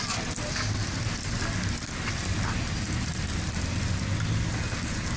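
Outdoor street noise: a steady low rumble of road traffic, with scattered faint clicks.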